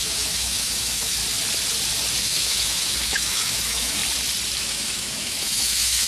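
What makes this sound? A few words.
rain stick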